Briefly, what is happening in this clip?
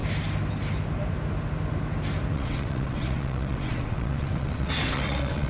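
Heavy construction machinery diesel engines running steadily at the beam lift, a constant low drone.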